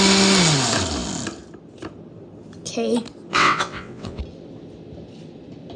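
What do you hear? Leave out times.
Oster glass-jar blender running on a berry and ice-cream shake.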